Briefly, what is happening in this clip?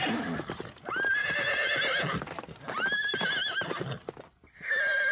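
Horse whinnies, one after another with short gaps.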